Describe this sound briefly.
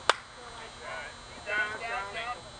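A slowpitch softball bat hitting the pitched ball.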